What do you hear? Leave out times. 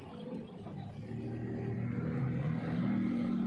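Jet ski engine running at speed.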